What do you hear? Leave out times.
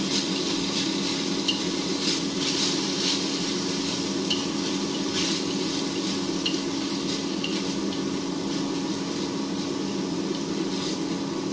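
Sliced green chilies and meat sizzling steadily in a wok on an induction cooktop, over a steady low hum.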